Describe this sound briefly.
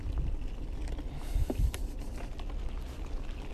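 Riding a bicycle: wind rumbling on the microphone over a steady rushing noise.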